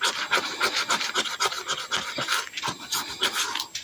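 A coin scratching the coating off a paper lottery scratch-off ticket in quick, repeated short strokes.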